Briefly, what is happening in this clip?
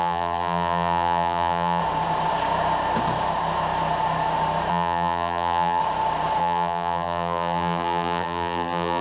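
Leaf blower running steadily: a held high fan whine over a lower steady hum, blowing air into a pulse jet engine.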